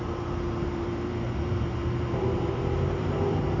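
A machine running with a steady hum and a low rumble. Its tone shifts slightly about halfway through.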